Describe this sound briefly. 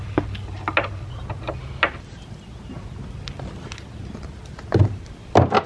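Wooden mallet pounding on a 1960s Magnavox console's wooden cabinet: a few light knocks.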